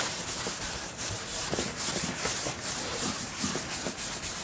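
A cloth wiping chalk off a blackboard in quick back-and-forth strokes, several a second, stopping near the end.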